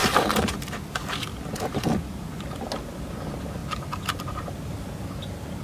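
Handling noise of an LED angel-eye bulb being pulled out of its foam-lined box: a burst of rustling at the start, then scattered light clicks and taps.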